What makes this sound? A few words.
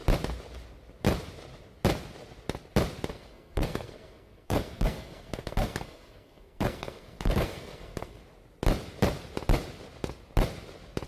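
firework cake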